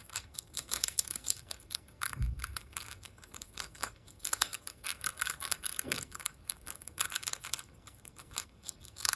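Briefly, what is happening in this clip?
A Senegal parrot biting and crunching a prawn cracker: rapid dry crunches and crackles that come in bursts with short pauses between.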